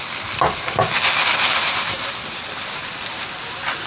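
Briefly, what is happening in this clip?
Sliced bell peppers sizzling in oil in a nonstick pan.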